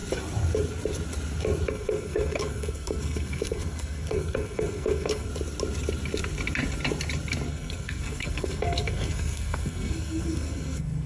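Wooden spatula stirring and pressing thick semolina halwa in a terracotta clay pot as it roasts, making irregular knocks and scrapes of wood against the pot. The knocks come in quick clusters about one and a half and four and a half seconds in and thin out towards the end.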